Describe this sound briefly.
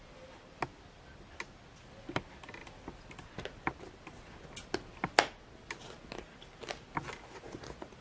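Wooden jigsaw puzzle pieces clicking and tapping against each other and the wooden puzzle tray as they are handled and fitted in. Irregular light clicks, with a few sharper knocks.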